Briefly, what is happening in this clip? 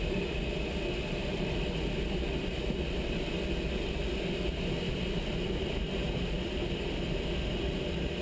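Steady rush of airflow and rattle inside a glider's cockpit on final approach.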